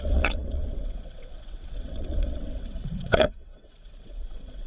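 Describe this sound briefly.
Water noise heard through an underwater camera: a steady low rumble of water moving around the housing, with scattered clicks and knocks.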